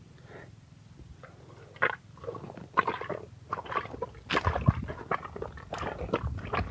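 Footsteps crunching on a gravelly dirt bank at about two steps a second, starting about one and a half seconds in.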